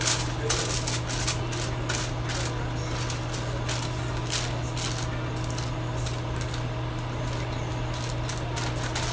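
Tint brush spreading hair colour over a sheet of foil: a string of short crinkles and brush strokes, bunched in the first couple of seconds and again near the end, over a steady low hum.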